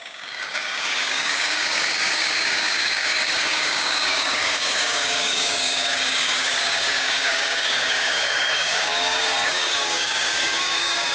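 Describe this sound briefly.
Electric angle grinder cutting through the bolts on a large electric motor's casing.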